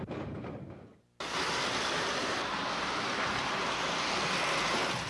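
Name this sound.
freight train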